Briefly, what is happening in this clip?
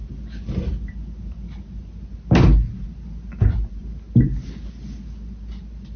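A sewing machine head being tilted back on its hinges: a few light clicks of handling.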